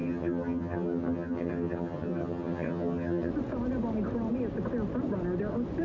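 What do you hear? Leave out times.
A radio news voice playing inside a car cabin, too muffled to make out, over the car's steady engine and road noise.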